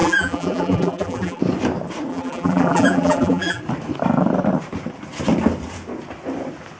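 Biewer and Golddust Yorkshire terrier puppies play-fighting: a few short, high-pitched yips and squeaks over low growling and scuffling.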